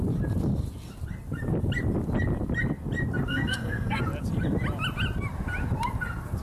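Dogs barking and yipping in many short, high calls, more of them after about two seconds, over a steady low rushing noise.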